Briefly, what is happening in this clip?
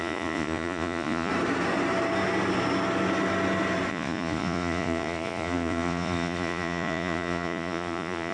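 Shark Navigator upright vacuum cleaner running steadily as it is pushed back and forth over thick carpet: a constant rushing of air with a steady motor whine.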